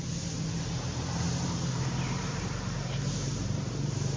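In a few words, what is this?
vehicle engine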